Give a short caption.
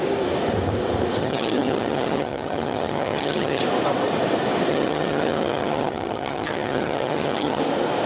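Steady whirring airflow from the portable ventilator fans of Sokol spacesuits running. A few light knocks come from boots and equipment on the stairs.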